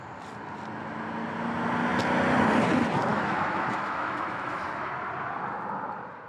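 A BMW 740iL's V8 sedan driving past: engine and tyre noise swell to their loudest about two and a half seconds in, then fade away.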